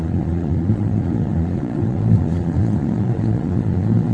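Kia Cerato 1.6 driving, heard from inside the cabin: a steady low rumble of engine and road noise.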